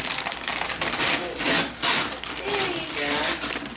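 Tissue paper and gift-wrap paper rustling and tearing as a present is unwrapped, in several short bursts, with a brief voice about three seconds in.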